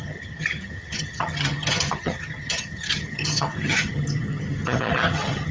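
A wooden spatula stirring water in a metal kadai, with a brief louder scrape against the pan about five seconds in. Faint scattered ticks come before the stirring.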